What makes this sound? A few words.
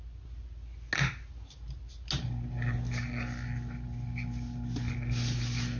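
electric motor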